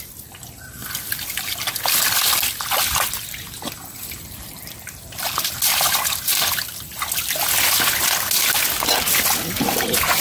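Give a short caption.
Irregular squelching and splashing in shallow mud and water as a large fish thrashes and is grabbed by hand, coming in bursts.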